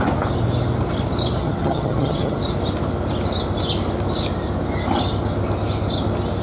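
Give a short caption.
Outdoor ambience.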